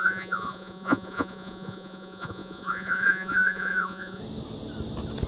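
Parakeet whistling: two wavering whistled phrases, the second starting about two and a half seconds in, with two sharp clicks between them and faint short chirps near the end.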